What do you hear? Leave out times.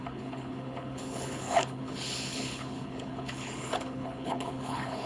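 Pencil scratching marking lines on wood and wooden pieces being rubbed and shifted on a workbench.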